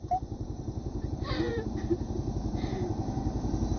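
A motorcycle engine idling close by with an even low pulse, while a loaded cargo truck's engine approaches, so the engine noise grows slowly louder.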